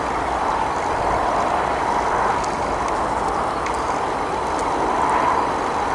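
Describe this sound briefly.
Distant passenger train running along the line: a steady rushing noise that swells and eases gently.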